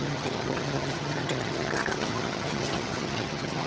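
Steady outdoor seaside ambience: an even rush of wind and surf with a low steady hum, a few faint clicks, and a brief faint distant voice about two seconds in.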